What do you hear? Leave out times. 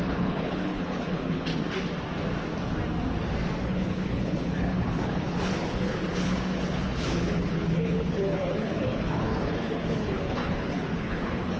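Busy indoor shopping-mall ambience: a steady low hum under the background murmur of people's voices, with no single sound standing out.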